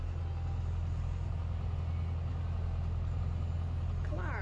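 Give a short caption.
Tractor engine running steadily under load, a low drone heard from inside the cab, rising and falling a little in level.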